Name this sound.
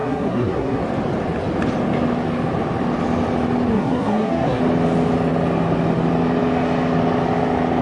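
boat engine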